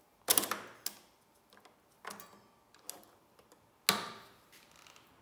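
Self-adjusting Kreg 6-inch bench clamp's toggle mechanism clacking as it is released and clamped down again on a plywood block. Two loud metallic clacks, about half a second in and about four seconds in, with a few lighter clicks between.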